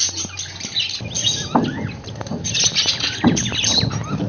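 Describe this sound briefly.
Budgerigars chirping and warbling in a rapid, busy chatter of high chirps and trills, with a few short lulls.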